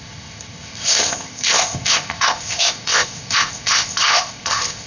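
A spoon stirring dry granulated sugar in a nonstick frying pan, with gritty scraping strokes at about three a second starting about a second in. The sugar is being heated, not yet melted, to make caramel.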